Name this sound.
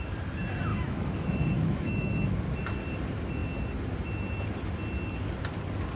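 backup alarm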